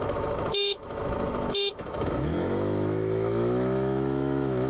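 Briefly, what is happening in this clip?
Zontes 350T ADV's single-cylinder engine revving and pulling away from a standstill in first gear.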